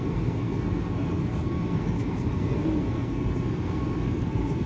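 Steady cabin noise of a jet airliner in flight on its descent: a dense low rumble of engines and airflow with a thin steady whine on top.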